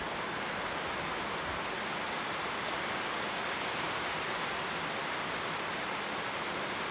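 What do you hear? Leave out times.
Heavy rain pouring onto leafy shrubs and a flooded paved yard: a steady hiss of drops splashing into standing water.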